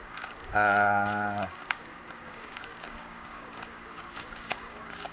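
Plastic shipping pouch crinkling and crackling in the hands as it is turned over, in scattered small clicks. About half a second in, a man holds a steady 'uhh' for about a second.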